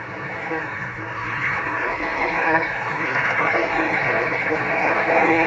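A steady drone of several held pitches with a hiss underneath, slowly growing louder throughout.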